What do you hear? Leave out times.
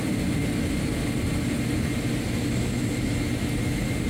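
Cabin noise of a Boeing 777-300ER with its GE90-115B turbofans running at low power while taxiing, heard from a window seat behind the wing: a steady low rumble with faint, steady whining tones above it.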